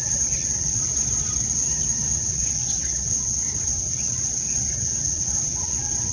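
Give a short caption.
Steady high-pitched drone of an insect chorus.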